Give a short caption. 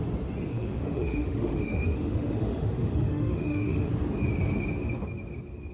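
A JR 205 series electric commuter train pulling in along the platform: rolling wheel-on-rail noise, with a high, steady brake squeal and shorter squeals as it slows.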